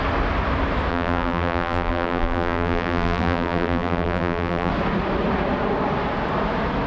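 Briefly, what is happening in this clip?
Jet engine noise from a Boeing 777-300ER moving along the airport ground: a steady rushing sound.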